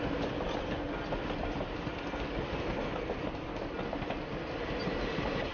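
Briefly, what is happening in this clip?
Prairie Dog Central heritage passenger coaches and caboose rolling past at close range, their wheels clicking and clattering on the rails in a steady run.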